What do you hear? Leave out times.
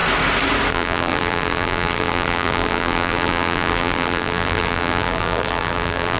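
Truck-mounted crane's engine running steadily.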